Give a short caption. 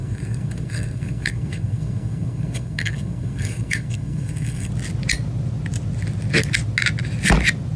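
Wadding being stuffed into a Zippo lighter's steel insert: soft scraping and rustling.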